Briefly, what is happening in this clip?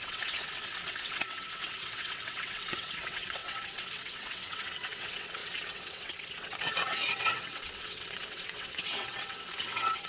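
Fish frying in hot oil in a large aluminium pot.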